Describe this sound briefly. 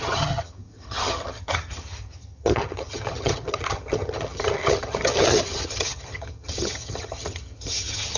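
Packaging being handled: a cardboard box turned, scraped and opened, and its thin white protective wrap crinkling and rustling as it is pulled back, in irregular bursts with a few sharp knocks.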